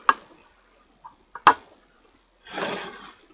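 Two sharp clicks about a second and a half apart, the second the loudest, then a short scratchy rustle near the end: a small plastic tub and loose substrate being handled.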